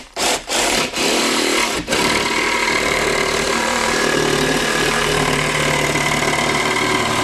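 Makita cordless jigsaw blipped on in a few short bursts, then running steadily as its blade cuts along the edge of a painted wooden boat deck panel.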